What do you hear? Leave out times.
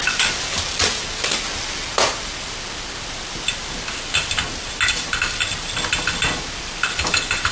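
Front-loading washing machine running its wash cycle.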